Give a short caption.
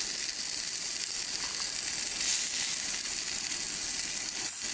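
Walleye fillets frying in a pan, a steady sizzle.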